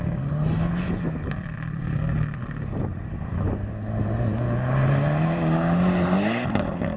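Rally car engine revving hard under acceleration on a gravel stage. Its pitch climbs steadily and drops suddenly twice at gear changes.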